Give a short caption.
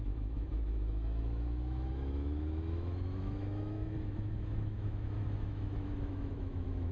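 Suzuki GSX-R 1000 inline-four motorcycle engine under way, its pitch rising and falling again and again as the rider accelerates and eases off, heard from a helmet-mounted camera over a steady low rumble.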